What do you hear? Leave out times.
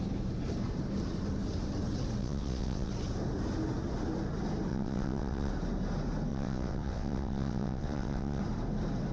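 Drive-thru automatic car wash machinery running, a loud steady rushing noise over a low hum.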